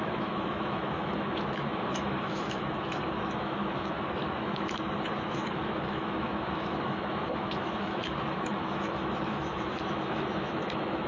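A person chewing mouthfuls of rice and curry eaten by hand, with scattered small wet clicks of mouth and fingers over a steady background hiss.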